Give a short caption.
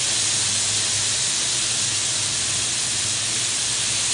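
Beef and tofu sizzling on a hot buttered sizzling plate: a loud, steady hiss of frying.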